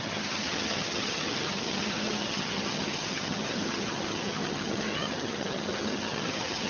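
Floodwater from a breached river embankment rushing fast through a flooded village: a steady, unbroken rush of turbulent flowing water.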